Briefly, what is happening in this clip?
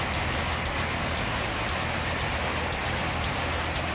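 Steady rush of a fast-flowing river current, an even roar that does not change.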